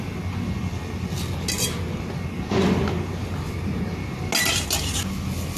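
Metal spoon clinking against a stainless wire mesh strainer as fried tofu is spooned out. There are a few light clinks, and the loudest, ringing clink comes a little under four and a half seconds in, with a softer one right after.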